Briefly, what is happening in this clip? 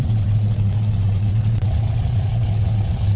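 Car engine running loudly and revving, its pitch rising and falling in places.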